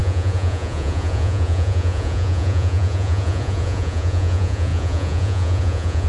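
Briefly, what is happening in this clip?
Ferry's engines droning low and steady under the rush of the churning propeller wake.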